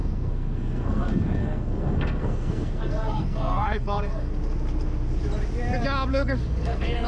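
Steady wind rumble on the microphone over the running noise of an offshore sport-fishing boat at sea, with men's excited calls rising over it about halfway through and again near the end.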